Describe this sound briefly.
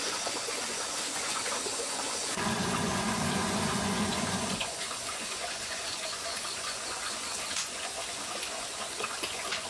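Steady rush of running water, with a few sharp clicks and snaps of dry sticks being laid into a stone stove.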